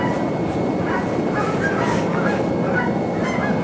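A flock of birds calling in the distance: many short calls, overlapping and scattered, over a steady background hiss.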